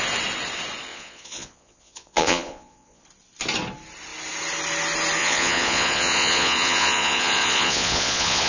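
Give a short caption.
Angle grinder with a thin disc cutting through the steel of an old circular saw blade: a loud, steady grinding noise.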